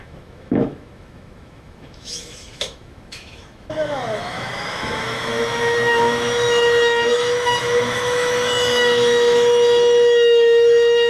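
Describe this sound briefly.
Knocks and clatter of plywood drawer parts being handled.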